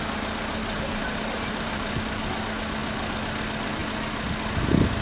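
Steady rumble of road vehicles idling while they wait at a closed level crossing, with a steady low hum. Two dull low thumps come near the end.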